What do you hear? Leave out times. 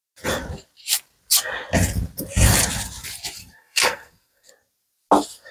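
Pallet-wood slats being set down and shifted into place on a workbench: a series of sharp wooden knocks and clacks, with rougher sliding and scraping between them.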